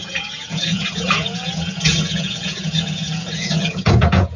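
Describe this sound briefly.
A metal table knife clicking and scraping against the plates of an electric waffle-stick maker as the cooked waffle sticks are pried loose. There are a few sharp knocks.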